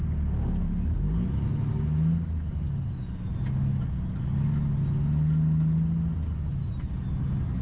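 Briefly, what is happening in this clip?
A semi truck's diesel engine idles.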